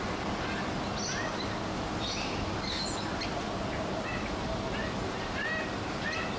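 Scattered short bird chirps and calls, a few of them brief rising notes, over a steady background hiss.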